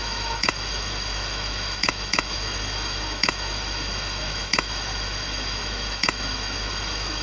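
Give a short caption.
Computer mouse button clicking.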